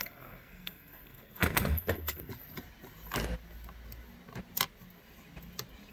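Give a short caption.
Scattered sharp clicks, taps and light rattles of hands handling a plastic cab trim panel and fuse box cover.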